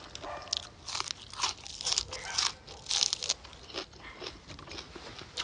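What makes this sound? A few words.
dog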